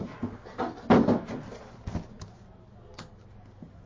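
Cardboard hobby boxes of trading cards being taken out and moved about: a run of knocks and cardboard scrapes, the loudest about a second in, then a few lighter taps.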